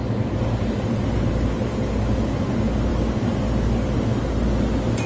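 Local train running, a steady low rumble heard from inside the carriage, with a short click and brief high ringing near the end.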